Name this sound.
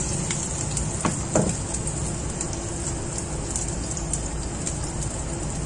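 frying food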